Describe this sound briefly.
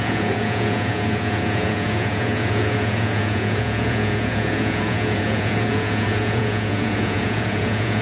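Steady whooshing hum of an electric fan running.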